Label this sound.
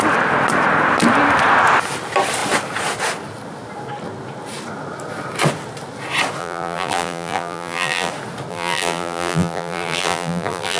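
woodworking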